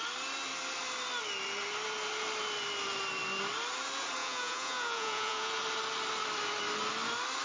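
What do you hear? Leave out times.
Makita UC4020A electric chainsaw cutting through a log. Its motor whine sags in pitch each time the chain bites under load and rises again, over and over.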